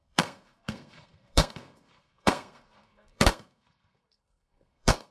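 Semi-automatic pistol fired in a steady string: six sharp reports about a second apart, one of them fainter, with a longer pause before the last.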